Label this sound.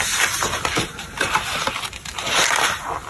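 paper pages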